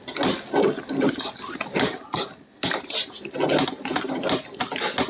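A utensil stirring thick, sticky cooked flour paste in a metal pot: irregular scrapes and knocks against the pot, about two a second.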